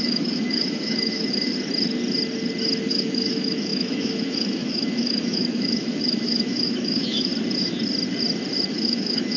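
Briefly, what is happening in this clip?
Night insects, crickets or katydids, chirping in a fast, even, high-pitched pulse, over a steady low background rumble.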